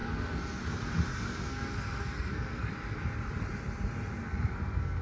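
Wind buffeting the microphone: a low, uneven rumble, with a brief thump about a second in.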